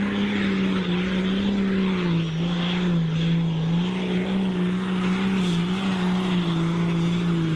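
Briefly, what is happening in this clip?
Super Stock pulling tractor's turbocharged diesel engine running flat out under full load as it drags the weight sled, one strong steady drone.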